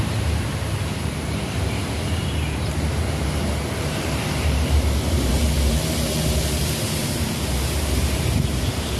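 Distant CC 203 diesel-electric locomotive (a GE U20C) running as its train draws slowly into the station to a stop. Its low engine drone rises a little in the middle, over a steady rushing noise.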